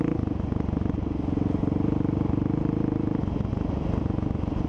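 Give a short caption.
Off-road vehicle engine running steadily at cruising revs on a dirt trail, its pitch holding mostly even with a few brief dips, over rattle from the rough ground.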